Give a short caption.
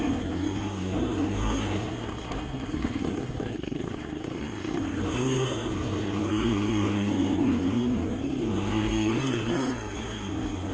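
Dirt bike engine revving up and down over and over.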